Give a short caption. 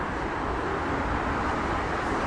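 Steady roar of road traffic, an even wash of noise with no single vehicle standing out.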